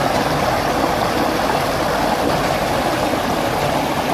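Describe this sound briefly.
Shallow river flowing over rocks and cobbles: a steady rush of running water.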